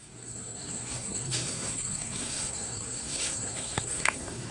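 Steady high drone of insects such as crickets in the woods, fading in at the start, with two soft rustles of footsteps on pine-straw leaf litter and a few sharp clicks near the end.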